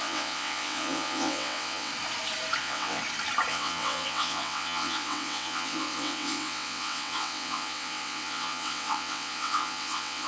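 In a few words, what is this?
toilet water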